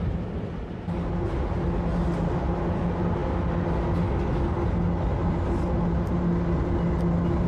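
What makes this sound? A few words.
freight train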